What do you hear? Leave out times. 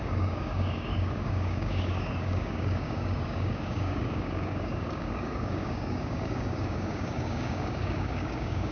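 Large river passenger launch under way: a steady low engine drone with the rush of water and wind.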